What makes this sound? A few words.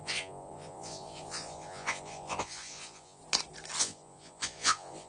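slime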